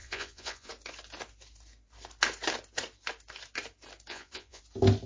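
Hands shuffling a deck of oracle cards: a quick, uneven run of soft card flicks and slaps. A brief low hum about four and a half seconds in.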